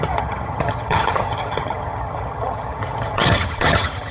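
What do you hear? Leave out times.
Shotgun shots on a trap range: sharp single cracks.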